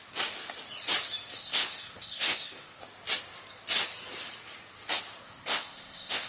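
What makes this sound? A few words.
sickle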